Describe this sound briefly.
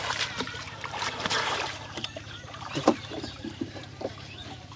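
Water splashing as a swimmer paddles up to a wooden rowboat.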